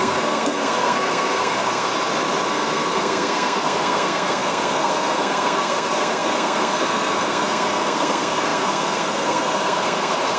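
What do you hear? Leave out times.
Scratch-built CNC mill's 3-horsepower spindle running a half-inch three-flute roughing end mill through a metal block. It makes a loud, steady cutting noise with a steady whine.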